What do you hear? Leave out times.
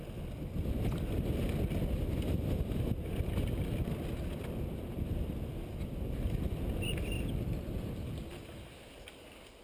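Wind buffeting the microphone of a camera on a moving mountain bike, with the rumble and rattle of the bike riding over a dirt trail.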